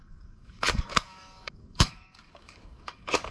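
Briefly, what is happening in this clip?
Cheap spring-powered airsoft sniper rifle being fired and cocked.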